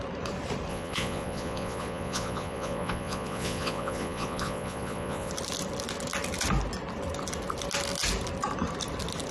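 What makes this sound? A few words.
crispy pork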